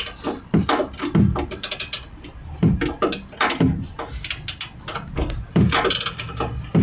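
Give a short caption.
Ratchet wrench clicking in irregular spurts under the truck as the engine-oil drain plug is worked loose.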